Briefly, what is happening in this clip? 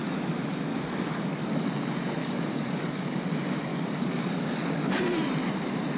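Steady splashing hiss of a pond fountain's spray falling back onto the water.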